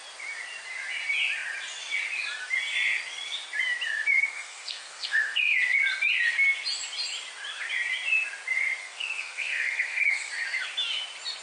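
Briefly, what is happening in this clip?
Small birds chirping and chattering in bouts of many short calls, over a faint steady hiss.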